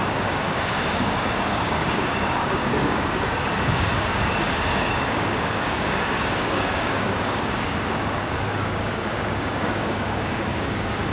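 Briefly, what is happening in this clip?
Steady rolling rumble of a loaded coal train's hopper cars passing on the rails, mixed with city traffic noise.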